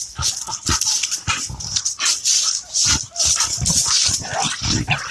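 Footsteps crunching and rustling through dry fallen leaves, in short irregular bursts with low thumps.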